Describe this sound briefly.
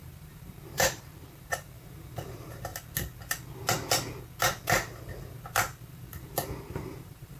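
Pin tumblers clicking as a hook pick single-pin-picks a five-pin Schlage lock cylinder under light tension.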